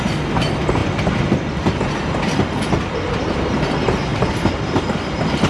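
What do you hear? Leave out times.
Passenger coaches of a train rolling past close by, their wheels clicking rapidly over the rail joints.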